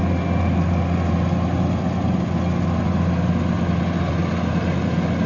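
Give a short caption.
Kubota AR70 crawler combine harvester's diesel engine running steadily while it cuts rice, with the noise of its working machinery.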